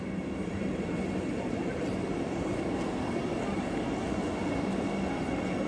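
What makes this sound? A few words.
train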